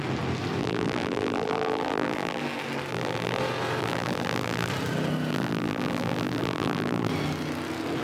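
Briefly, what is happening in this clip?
Street stock race cars running laps on a paved oval, several engines overlapping, their pitch rising and falling again and again as they accelerate and lift.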